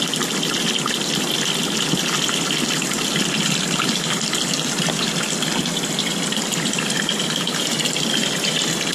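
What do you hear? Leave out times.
Water pouring from a pipe into a small pond, a steady splashing trickle on the surface, with a few faint clicks.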